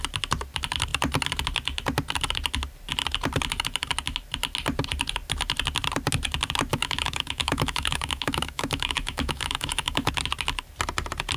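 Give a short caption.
Continuous fast typing on a Dreadnought custom mechanical keyboard fitted with lubed Everglide Aqua King linear switches: a dense, even stream of key clacks, broken by a few short pauses.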